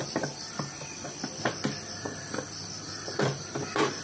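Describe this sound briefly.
Irregular sharp clicks and knocks of hand work on the plastic case of an LED emergency lamp.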